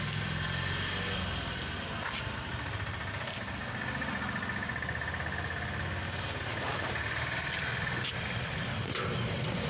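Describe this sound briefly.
An engine running steadily with a low rumble.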